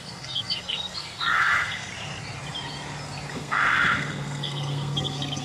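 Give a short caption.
Birds at a seabird colony calling.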